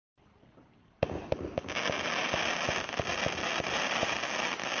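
Pyro Planet 'Magic Show' 500-gram consumer firework cake firing. About a second in, several launch thumps come in quick succession, then a loud steady hiss of sparking tails runs on with more shots thumping out through it.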